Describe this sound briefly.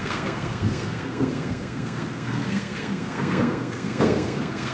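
Footsteps and shuffling of several people walking across a carpeted church floor, with scattered knocks and thumps over a low rumble.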